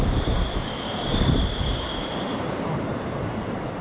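Rushing river rapids with wind buffeting the microphone, the buffeting heaviest in the first second or so. A faint steady high tone sits over it for about two seconds near the start.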